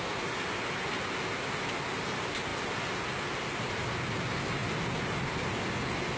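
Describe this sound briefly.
Heavy rain falling steadily on the street and trees.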